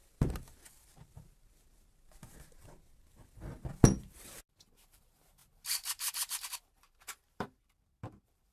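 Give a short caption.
A few sharp knocks.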